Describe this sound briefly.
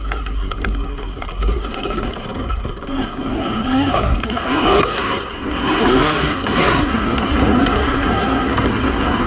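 Single-cylinder 250 cc two-stroke engine of a KTM SX250 dirt bike, breathing through a Pro Circuit R-304 stainless shorty silencer, ridden hard on and off the throttle.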